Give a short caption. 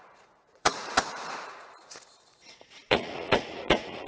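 A firearm fired in quick strings of one to five shots, about twenty in all.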